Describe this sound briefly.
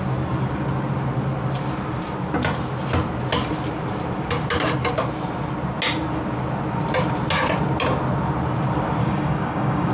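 Kitchen dishes and utensils clinking and knocking.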